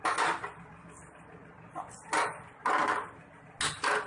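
Several sharp knocks and clinks of kitchen utensils against cookware, a handful of separate strikes with quiet between them.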